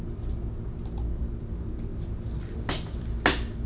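A few scattered keystrokes on a computer keyboard, with two louder clicks about half a second apart near the end, over a steady low electrical hum.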